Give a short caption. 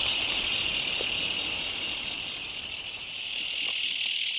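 Loud, continuous buzzing call of a large katydid, which the recordist takes for a kutsuwamushi (Mecopoda niponensis.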